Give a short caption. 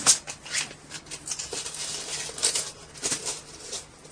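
Small cosmetic packages and sachets being handled: irregular rustling and crinkling.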